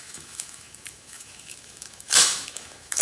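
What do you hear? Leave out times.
Hands pressing and folding slime mixed with foam beads, pom-poms and glitter: irregular crackles, pops and squelches.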